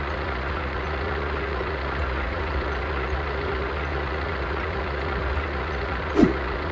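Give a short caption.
Engine running steadily at an even idle-like pace, with a low hum beneath.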